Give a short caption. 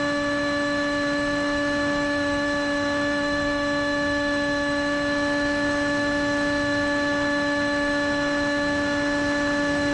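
Model airplane's motor and propeller running at a steady speed, a constant whine picked up by a keychain camera on board.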